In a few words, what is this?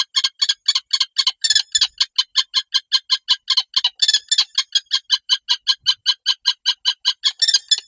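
kestrel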